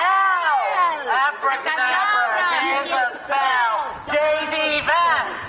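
A person speaking continuously, the words not made out. From about three and a half seconds in, a low rumble of wind on the microphone joins it.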